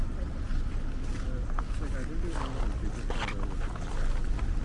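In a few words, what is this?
siren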